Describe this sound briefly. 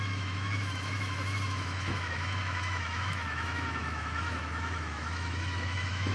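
Engine of an off-road 4x4 running at a slow, steady crawl through brush: a steady low drone with a thin whine above it.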